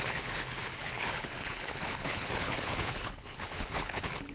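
Thin plastic bag crinkling and rustling as it is opened and handled: a dense run of small crackles that eases off near the end.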